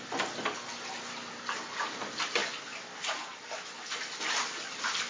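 Water splashing and sloshing in irregular strokes as tilapia thrash in a landing net held in a fish tank and a hand reaches in to grab one. Under it runs the steady hum of the tank's filtration.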